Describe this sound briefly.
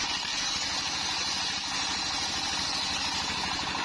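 Homemade circular saw driven by a belt from a single-cylinder diesel engine, running steadily while a plank of waru wood is ripped lengthwise. The engine's rapid chugging runs under the saw blade's cutting noise, with no pauses.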